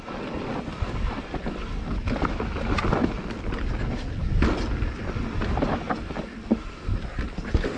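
Mountain bike riding fast down a dirt trail: wind rushing over the microphone, tyres rumbling on the dirt, and the bike rattling and clicking over bumps.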